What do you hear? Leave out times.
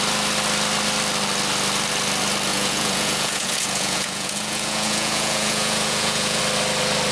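Honda single-cylinder engine of a Husqvarna HU700F walk-behind lawn mower running at a steady speed.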